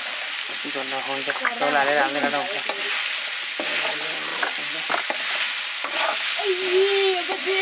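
Chicken curry with onions frying and sizzling in a pot, stirred with a spoon that clicks and scrapes against the pot now and then.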